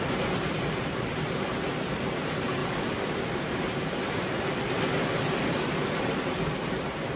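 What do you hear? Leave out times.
Steady rain falling on a window, an even hiss with no single drops standing out.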